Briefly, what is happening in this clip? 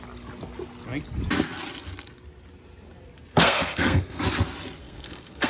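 A plastic scoop digging into a bin of dry fish-food pellets.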